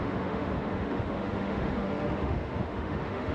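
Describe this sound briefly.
Road and wind noise from inside a moving vehicle driving on fresh asphalt, with a steady low hum that shifts to a different pitch a few times.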